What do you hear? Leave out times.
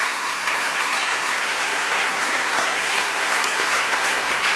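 Brief near silence.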